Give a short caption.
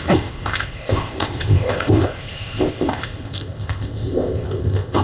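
A person chewing mouthfuls of rice and chicken curry, with fingers mixing rice on a steel plate; irregular small wet clicks throughout.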